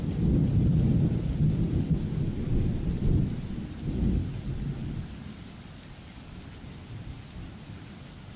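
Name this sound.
rain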